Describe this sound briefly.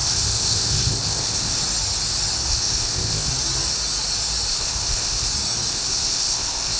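Compressed-air hose hissing steadily as it blows metal shavings off the workpiece in a CNC milling machine, with a faint low hum underneath.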